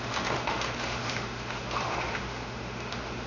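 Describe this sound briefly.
Plastic fish transport bag crinkling and rustling while hands handle it in a tub of water, with small splashes and drips.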